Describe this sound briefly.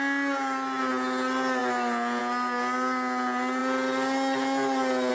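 Oscillating multi-tool buzzing as it cuts a piece out of the bottom of a baseboard molding, its pitch wavering as the blade is loaded.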